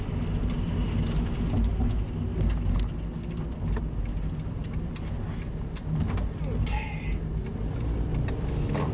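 Car driving on a wet road, heard from inside the cabin: a steady low rumble of engine and tyre noise, with scattered faint clicks.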